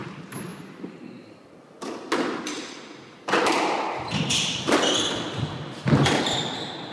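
Squash rally: the rubber ball is struck by rackets and slaps off the court walls in a string of sharp, echoing hits about every second. Short high squeaks of court shoes on the wooden floor come between the hits in the second half.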